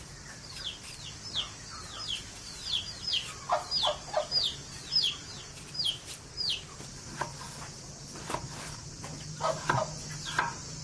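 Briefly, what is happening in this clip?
Chickens clucking around the yard.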